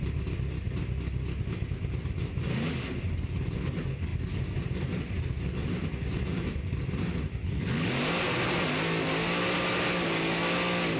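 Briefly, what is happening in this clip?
Alcohol-burning 532 cubic-inch big-block Chevrolet V8 in a 1940 Willys drag car.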